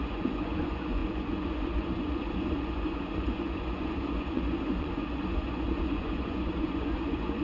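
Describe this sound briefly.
Steady low rumbling rush of mountain river water, even and unbroken.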